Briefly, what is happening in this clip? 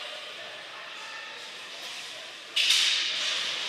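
Hockey-arena ambience: spectators chattering in a large echoing hall, broken by a few sharp knocks of puck and sticks against the boards.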